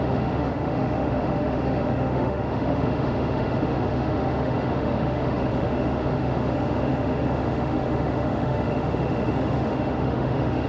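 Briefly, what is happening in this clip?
Fire engine's diesel engine running steadily at the fire scene, with a faint high whine over it, the apparatus set up with a hose line laid out.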